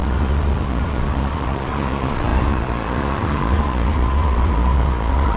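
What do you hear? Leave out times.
Steady city street traffic noise.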